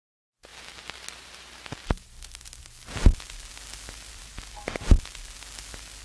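Portable suitcase record player being handled: a few sharp clicks from the tonearm and controls over faint vinyl crackle and hiss, starting after a second of silence.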